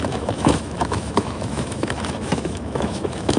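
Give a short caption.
Plastic trash bags rustling and crinkling as gloved hands rummage through them, with sharp crackles as a cardboard snack-bar box and a foil-wrapped bar are pulled out and handled.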